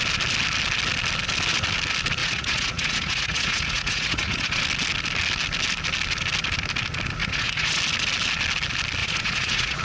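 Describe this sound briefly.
Cruiser motorcycle engine running at steady road speed, with wind rushing over the microphone as a loud, even hiss.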